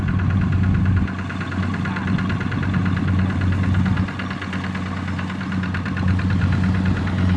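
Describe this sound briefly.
Single-cylinder diesel engine of a Kubota RT140 two-wheel walking tractor chugging steadily with a rapid even knock as it pulls its trailer through sticky mud.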